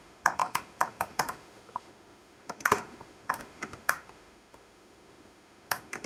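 Typing on a computer keyboard: irregular runs of sharp keystrokes, with a pause of about a second and a half before a few last keys near the end.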